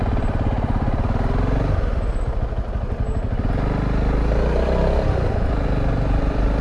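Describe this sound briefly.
Honda CRF300 Rally's single-cylinder engine running while ridden through town traffic, its pitch rising and falling repeatedly with throttle and gear changes, over steady wind and road noise.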